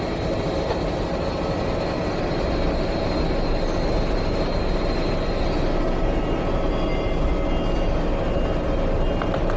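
Steady mechanical drone with faint whining tones running throughout, and a couple of light clicks near the end.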